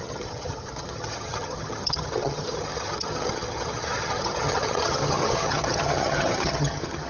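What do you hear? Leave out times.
Bicycle riding noise from a handlebar-mounted camera: a steady rush of tyre and wind noise.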